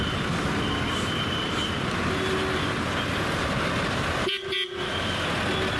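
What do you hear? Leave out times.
Busy street ambience: vehicles running and several horns tooting, over indistinct chatter of a crowd. The sound breaks off briefly at a few edit cuts.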